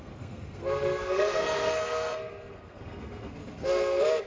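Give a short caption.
Chime steam whistle of a Shay geared steam locomotive blowing for a road crossing.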